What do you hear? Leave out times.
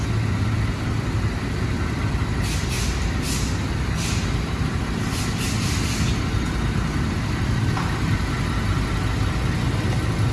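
2020 Ford Transit AWD van running steadily on a lift, a low even hum from the engine and drivetrain, with short bursts of hiss several times.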